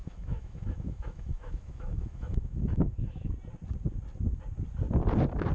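Irregular low thumps and rubbing from a camera strapped to a dog's chest as the dog moves about. A person's voice calls the dog once at the start, and voices return near the end.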